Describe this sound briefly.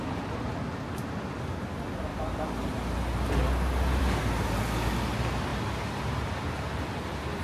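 Steady city road traffic heard from on board a Hong Kong double-decker tram, the tram's running noise mixed with buses and taxis.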